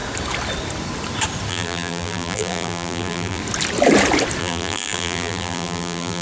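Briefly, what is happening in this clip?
A hooked fish splashing at the water's surface while being played on a fishing rod: a few brief splashes over a steady outdoor background.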